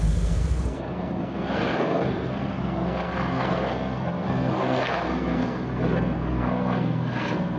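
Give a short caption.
Big twin-row radial aircraft engines, Wright R-3350 Duplex Cyclones, running steadily on test stands.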